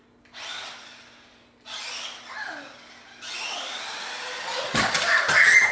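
Remote-control toy monster truck's electric motor whirring in three spurts as it is driven, with the last spurt the loudest and a few sharp knocks near the end.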